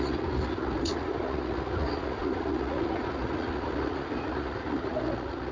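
A person chewing a mouthful of rice with the lips closed, with a sharp mouth smack about half a second in, over a steady low rumbling background noise.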